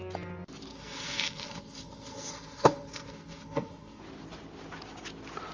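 Two sharp knocks about a second apart, roughly two and a half seconds in: taps on a Jeep Wrangler JL's front hub-and-bearing assembly to loosen it from the steering knuckle, where it is tightly seated.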